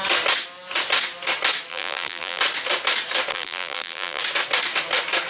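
Motorised toy machine gun firing: a rapid, slightly uneven run of sharp clicks, about seven a second, lasting about five seconds.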